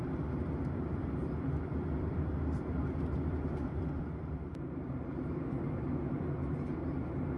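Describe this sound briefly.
Steady cabin drone of a Boeing 737-800 in cruise, engine and airflow rumble heard from inside the cabin by the window.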